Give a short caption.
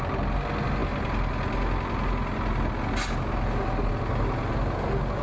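Heavy off-road truck engine running steadily at low revs.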